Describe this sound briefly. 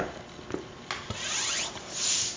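High-pressure airgun hand pump being worked, pumping air into an air-over-hydraulic multiplier cylinder.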